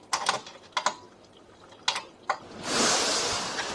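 A handful of sharp clicks and taps from working under the steel trailer frame, then about a second of rustling and scraping as a person slides out across a mat on grass.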